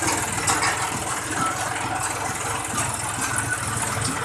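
John Deere tractor's diesel engine running steadily while the tractor is driven along a dirt track, with an even, low pulsing engine note.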